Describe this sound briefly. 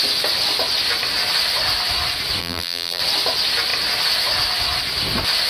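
Pork strips coated in a cornstarch marinade sizzling steadily in a pan of hot oil as they are oil-blanched.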